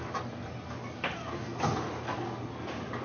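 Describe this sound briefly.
Metal flatbed cart rolling and rattling across a concrete floor, with sharp clatters every so often, over a steady low hum.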